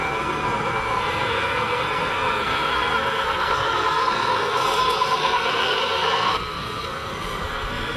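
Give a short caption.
Radio-controlled Mercedes-Benz Arocs scale dump truck driving.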